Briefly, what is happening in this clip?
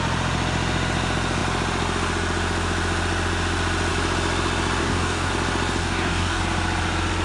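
Three-cylinder Perkins diesel engine of a Massey Ferguson 240 tractor idling steadily.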